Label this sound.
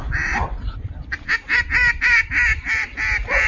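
duck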